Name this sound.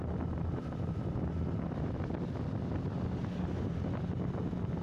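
motorcycle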